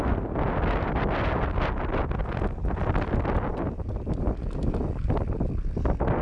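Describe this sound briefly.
Wind buffeting a chest-mounted GoPro's microphone as a mountain bike rolls fast downhill over grass, with frequent short knocks and rattles from the bike over bumps.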